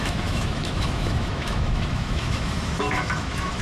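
Pliers squeezing a spring hose clamp and working it onto a rubber fuel-pump hose: faint metal ticks and one sharp click with a short metallic ring about three seconds in, over low wind noise on the microphone.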